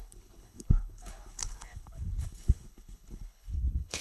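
A voice speaking faintly over a video call, with a few low bumps and thuds on the microphone.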